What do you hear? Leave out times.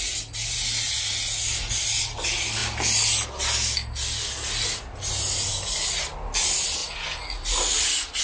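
Aerosol can of trim paint spraying in repeated bursts, a hiss broken by many short pauses.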